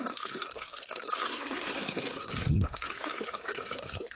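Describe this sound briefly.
A thin stream of water falling from a pipe into a plastic jerrycan tub already holding water: a steady splashing trickle. A few low bumps break in.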